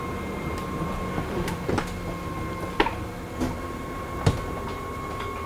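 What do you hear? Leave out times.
The electric slide-out mechanism of a Newmar Dutch Star motorhome runs, extending the slide room with a faint, steady motor whine and a few light clicks.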